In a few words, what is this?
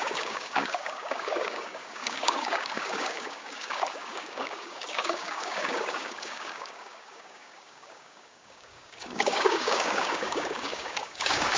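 kayak paddling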